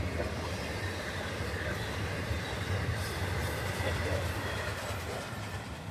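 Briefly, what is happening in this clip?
FEC intermodal freight train rolling past, trailer flatcars and double-stack container cars rumbling and rattling on the rails.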